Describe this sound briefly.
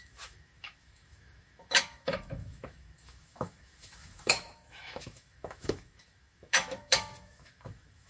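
Steel socket wrench clinking and clanking against the wheel's lug nuts as they are loosened and turned off: sharp metallic clinks at uneven intervals, some ringing briefly.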